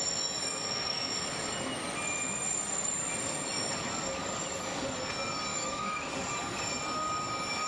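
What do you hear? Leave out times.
Narrow-gauge tourist train's steel wheels squealing against the rails on a curve. Several high, steady squeal tones come and go over the constant rumble of the cars rolling along the track.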